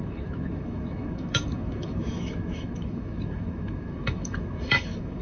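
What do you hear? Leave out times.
A man eating with his fingers: quiet chewing over steady low room noise, broken by a few sharp clicks.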